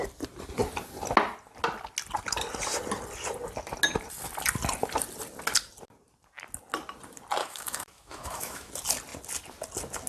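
Close-up eating sounds: chewing, with chopsticks and a spoon clicking and scraping against ceramic bowls and plates. There is a short lull about six seconds in.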